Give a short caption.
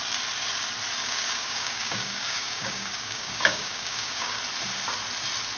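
Chopped onion sizzling steadily as it fries in oil in a frying pan, with irregular sharp taps and scrapes of a spatula stirring it against the pan.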